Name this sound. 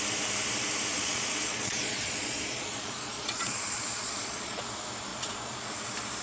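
hot air station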